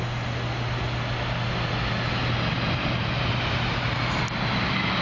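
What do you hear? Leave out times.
Four jet engines of a Boeing 747 freighter landing.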